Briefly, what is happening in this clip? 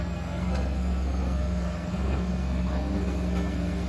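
Kobelco SK140 excavator's diesel engine running steadily as the tracks, boom and arm are worked hydraulically, with scattered clanks and knocks from the moving steel, one sharper knock late on.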